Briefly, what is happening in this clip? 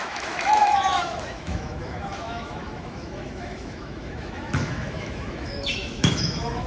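A volleyball being struck and bouncing on a hardwood gym floor, several separate sharp knocks spread through, echoing in a large gymnasium.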